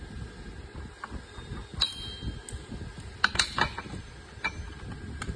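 Metal tool clicks and clinks from a socket wrench on a long extension and a hand wrench working the tie-rod bolts of a scooter's steering linkage. The clicks are scattered, with a cluster in the middle and several more near the end, over a low steady background rumble.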